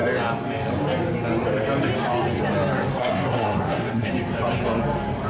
The Joinery, Arran Quay, Dublin, Ireland - The Sunken Hum Broadcast 160 - Crowd Chatter at the Hunters Moon All Dayer- 9 June 2013
Crowd Chatter between acts at the Hunters Moon All Dayer.
County Dublin, Leinster, Republic of Ireland